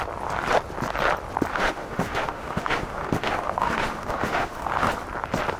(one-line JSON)
{"title": "Plänterwald, Berlin - walk on snow", "date": "2014-01-26 16:55:00", "description": "Berlin, Plänterwald, walk on snow, cold Sunday late afternoon\n(Sony PCM D50)", "latitude": "52.49", "longitude": "13.49", "timezone": "Europe/Berlin"}